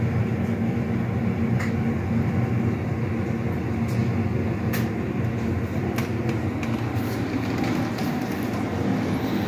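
Steady low hum with a few faint, sharp clicks.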